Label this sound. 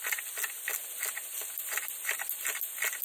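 ratchet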